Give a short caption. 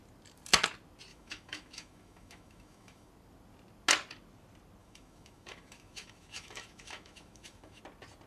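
Scattered light clicks and taps of hard plastic as the printer's removable duplex unit is handled and turned over in the hands.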